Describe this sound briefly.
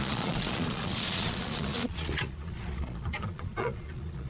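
Hand work on the top mount of a car's rear shock absorber: scattered knocks, clinks and rattles of metal tools and parts, with a few longer bursts of rustling.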